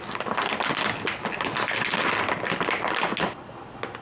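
Plastic candy bag crinkling and crackling as it is pulled open by hand, loudest about two seconds in, then a couple of light ticks near the end.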